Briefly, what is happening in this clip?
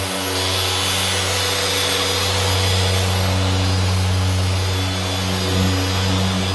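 Electric Festool car polisher running steadily with an even motor hum and whir as its foam pad is worked over the paint.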